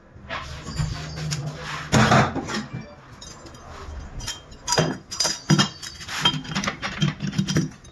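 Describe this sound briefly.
Metal transmission parts clinking and clattering as clutch plates and hub parts are handled and fitted into a 6T41 automatic transmission's aluminium case.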